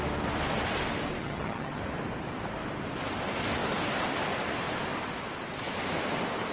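Ocean surf washing in, the wave noise swelling and falling back three times.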